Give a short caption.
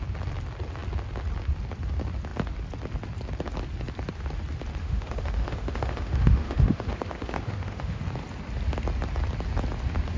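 Steady rain falling, with many small drop ticks through it and a few low thuds.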